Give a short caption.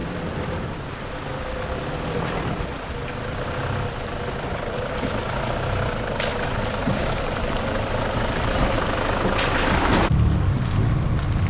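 Off-road 4x4s driving through a shallow creek.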